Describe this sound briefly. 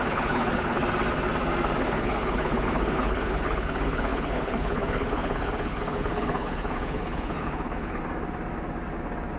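Black Hawk-type military helicopter flying overhead.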